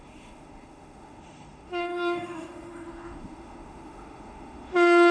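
Horn of an approaching WAP-7 electric locomotive, sounded twice: a short blast about one and a half seconds in and a louder one near the end, each a single steady note.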